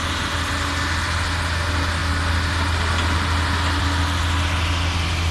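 Heavy diesel engines of a crawler excavator and a dump truck running, a steady low drone.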